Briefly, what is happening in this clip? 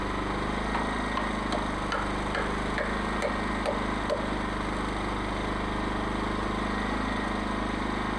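Chainsaw mill's engine running steadily.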